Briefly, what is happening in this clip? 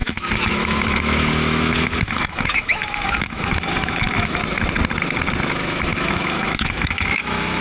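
Go-kart engine heard from on board, revving up and easing off again and again as the kart drives round the track, with frequent knocks and rattles throughout.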